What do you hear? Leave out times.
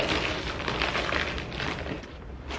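Plastic packaging and wrapped items rustling and crinkling as they are handled and packed into a suitcase.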